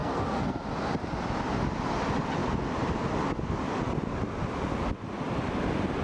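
Wind blowing across the microphone as a steady rushing noise over the surf of the ocean, dipping briefly now and then.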